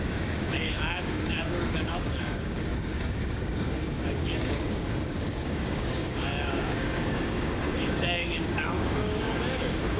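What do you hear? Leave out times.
Freight cars of a mixed train rolling past: a steady rumble of steel wheels on rail.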